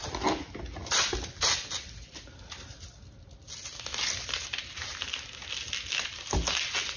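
Rustling and scratching as a black fabric tourniquet holder with a Velcro strap is handled. There are two short scratchy sounds about a second in, then fainter scattered rustles from about four seconds on.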